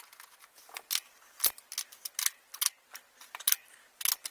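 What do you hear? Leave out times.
Metal bicycle hand tools clicking and clinking as they are handled and set down, with a few stretches of rummaging and scraping.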